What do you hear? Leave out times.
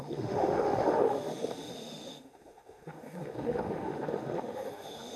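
A scuba diver breathing through a regulator underwater.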